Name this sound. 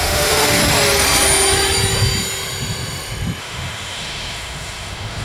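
RC helicopter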